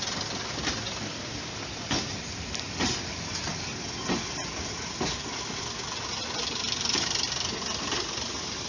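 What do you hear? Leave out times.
Heritage diesel multiple-unit train, including a Class 121 bubble car, rolling slowly past over a steady running rumble.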